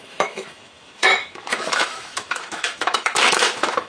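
A plastic supplement pouch rustling as it is picked up and handled, in a few short bursts that are loudest near the end. A metal measuring spoon gives a few small clicks.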